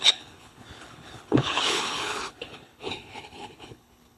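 Cylinder head of an Aermacchi 350 single being worked loose and lifted off the engine: a couple of light clicks, then about a second of metal scraping as it comes away, followed by a few faint clinks.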